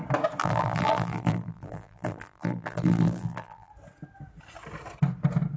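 Plastic rear cover panel inside the freezer of an old Mitsubishi two-door refrigerator being unclipped and pried off, with irregular plastic clicks, knocks and short creaks.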